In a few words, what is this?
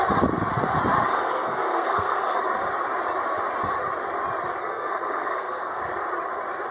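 geese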